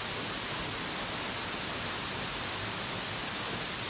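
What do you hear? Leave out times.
Waterfall pouring down a rock face: a steady, loud rush of falling water.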